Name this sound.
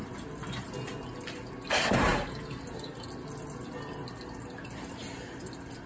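noise burst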